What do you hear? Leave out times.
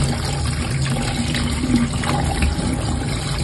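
Kitchen tap running into a stainless steel sink.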